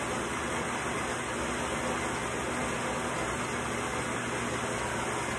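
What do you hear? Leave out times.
Electric blender motor running at a steady speed.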